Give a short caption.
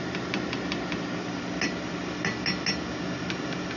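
A small stylus tapping one by one on the glass vacuum tubes of a powered-up Fender Deluxe Reverb amp: short sharp glassy ticks in small groups with pauses between. This is a tap test of the tubes for noise. Under it runs the amp's faint steady hum.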